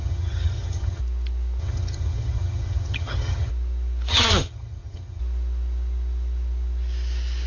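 A man's short, loud nonverbal vocal burst that falls in pitch, about four and a half seconds in, and a fainter breathy exhale near the end, over a steady low electrical hum.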